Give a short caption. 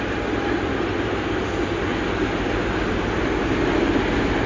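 DR class V200 (Soviet-built M62 'Taigatrommel') diesel locomotive approaching with its passenger train.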